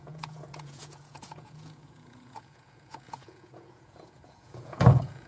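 Handling noise from a hand-held camera being moved around the pipes: faint scattered clicks and rubs over a faint low hum, then a loud bump about four and a half seconds in and a shorter knock just after.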